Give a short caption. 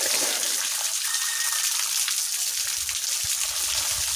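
Water from a garden hose pouring down onto a person bathing, splashing steadily on skin, cloth and the ground, with occasional low thumps.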